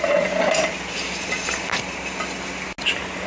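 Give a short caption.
Kalsi pressure-type manual lever juicer being worked: scattered light clicks and clanks of its metal lever and press cone.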